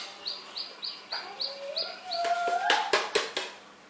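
A small bird chirping, a short high note repeated about three times a second, stopping a little over halfway through. A few sharp clicks follow near the end.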